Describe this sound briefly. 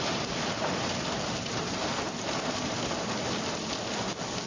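Heavy rain driving against a car's roof and windows during a severe thunderstorm, heard from inside the cabin as a loud, steady, unbroken hiss.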